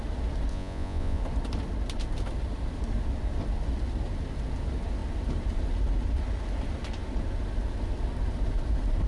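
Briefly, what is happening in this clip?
Steady low rumble inside a Mercury Grand Marquis's cabin as it drives on a wet road: tyre and engine noise, with a few faint ticks here and there.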